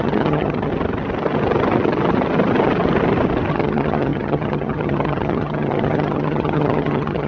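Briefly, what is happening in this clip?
Ventisol Turbo 6 50 cm, 135 W six-blade fan running steadily at maximum speed: an even rush of blade and air noise.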